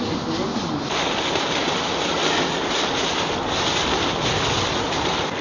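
Aluminium foil being crumpled and scrunched by hand, a dense crackling rustle that starts about half a second in and stops shortly before the end. It is followed by a single sharp click.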